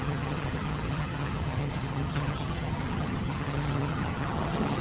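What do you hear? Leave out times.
Street traffic and a steady low rumble heard from a moving bicycle.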